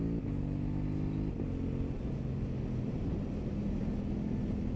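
KTM Duke motorcycle engine pulling under acceleration, its note climbing and then dropping at two quick upshifts about half a second and one and a half seconds in, then running steadily under way with wind rush.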